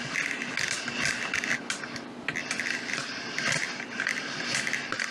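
Handling noise from a camera mount being raised and adjusted: a string of irregular clicks and knocks, about a dozen in all.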